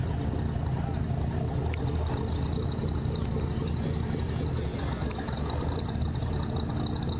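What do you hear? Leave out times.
C3 Corvette's V8 engine running steady and low as the car rolls slowly away at low speed.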